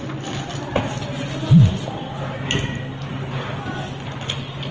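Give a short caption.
Hand-eating sounds: fingers mixing and scraping rice on a plate and soft chewing, heard as scattered small clicks and scrapes.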